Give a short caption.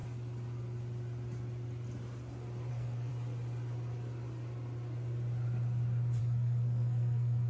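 Blizzard wind buffeting the microphone.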